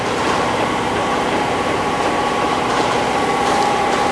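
Steady mechanical rumble and drone with a faint whine, holding at a constant level.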